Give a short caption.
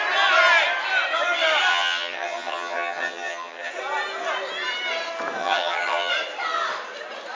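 Many overlapping voices of a small crowd of fight spectators shouting and calling out, with no single voice standing clear. Several drawn-out shouts rise above the chatter.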